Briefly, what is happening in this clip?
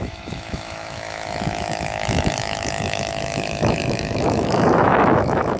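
Twin-cylinder four-stroke nitro engine of a 2.4 m RC Piper Cub model in flight.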